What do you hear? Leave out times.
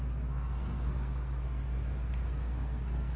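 Steady low rumble of outdoor city background noise, with a constant low hum underneath and a few faint clicks.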